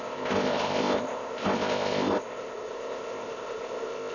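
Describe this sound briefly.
Small six-wheel diesel dump truck revving hard in three surges as it tries to drive out of mud with its wheels spinning and slipping.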